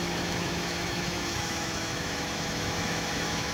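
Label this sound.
blender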